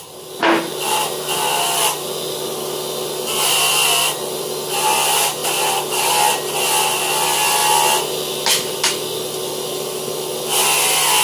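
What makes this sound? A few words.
angle grinder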